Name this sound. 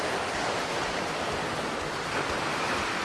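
sea waves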